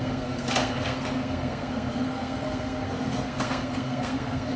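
Steady low mechanical hum of a running room appliance, with a few brief handling noises over it.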